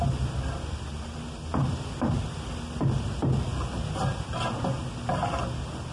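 Mason's steel trowel tapping and scraping on brick and mortar while laying a brick vault: a few short, sharp strokes, the loudest four between about one and a half and three and a half seconds in.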